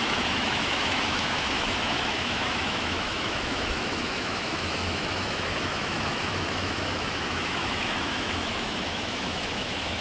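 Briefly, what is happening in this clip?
Shallow river water spilling over the lip of a low concrete weir and splashing onto rocks below.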